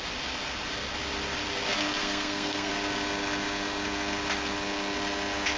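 Burnt-out RF welder transformer buzzing under mains power with a steady hiss, its shorted secondary winding smoking; a steady buzz with several overtones comes in about one and a half seconds in.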